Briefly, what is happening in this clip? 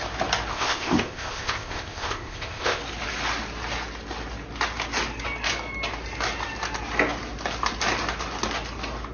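Dense, irregular crinkling, rustling and small clicks of hands handling a plastic instant-noodle packet and food at a table, over a low steady hum.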